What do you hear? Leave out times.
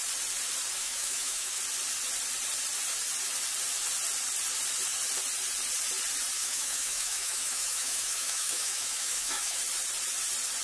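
Hot oil sizzling steadily in a steel wok as fried brinjal pieces and a tempering of panch phoron and dried red chilli fry.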